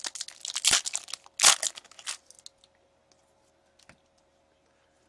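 A shiny wrapper on a hockey trading-card pack being torn open and crinkled: crackling for about two seconds, with two louder rips. It then goes quiet apart from a single faint click.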